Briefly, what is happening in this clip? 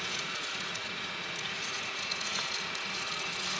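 Gene Cafe home coffee roaster running: a steady whir from its motor and hot-air fan as the drum tumbles the beans, with faint scattered pops of the beans going through first crack.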